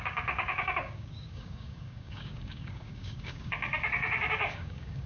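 Two animal calls, each about a second long and made of rapid trembling pulses, about fourteen a second: one at the start and one near four seconds in, over a steady low rumble.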